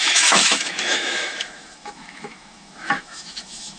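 Hands working on a motorcycle fork while fitting its dust seal: one sharp knock about half a second in, light rustling that fades out by about a second and a half, then a single click about three seconds in.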